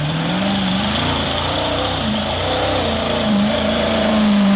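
Lifted mud truck's engine revving hard under full throttle as it pulls through the mud hole and climbs the bank. The revs rise steeply in the first second, then hold high with a few brief dips, loudest near the end, over the hiss of spinning tires and churned mud.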